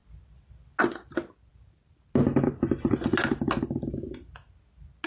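Plastic lotion bottle squeezed out upside down over a small glass bowl. There is a sharp click about a second in, then a couple of seconds of rapid sputtering as lotion and air squirt from the nozzle. A few knocks follow as the bottle is set down on the table.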